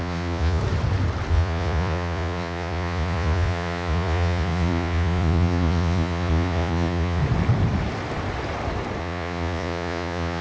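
Pardo 50 motor yacht running past at speed: steady rushing and churning of water along its hull and in its wake, over a low rumble that swells and eases.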